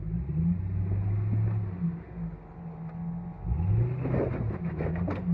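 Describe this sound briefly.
Jeep Grand Cherokee WJ engine working a steep rock crawl on 42-inch tires.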